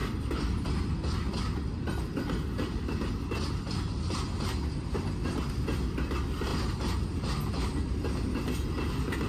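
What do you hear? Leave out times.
Freight train of covered hopper cars and tank cars rolling past at close range: a steady heavy rumble of steel wheels on rail, with a running patter of clicks as the wheels cross the rail joints.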